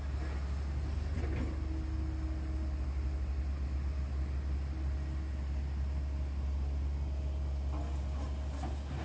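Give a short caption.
Diesel engines of heavy machinery running, a steady low rumble from a loaded dump truck pulling away and a Caterpillar excavator at work.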